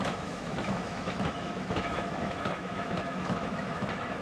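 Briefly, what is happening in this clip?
Steam-hauled passenger train of wooden-bodied coaches running past. The locomotive's working is heard first.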